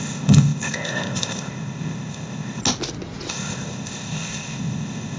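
Plastic paint bottles being handled on a table: a few sharp clicks and taps, one right at the start, another under half a second in and the loudest about two and a half seconds in, with soft rustling between.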